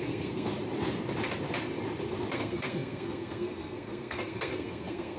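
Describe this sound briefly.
Express-train passenger coaches rolling past as the train arrives. A steady rumble of wheels and bogies runs throughout, with sharp, irregular clicks and clatter as the wheels cross rail joints.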